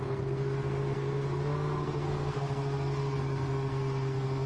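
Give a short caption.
Arctic Cat M8 snowmobile's two-stroke twin engine running just after starting, its pitch wavering with a few brief throttle blips.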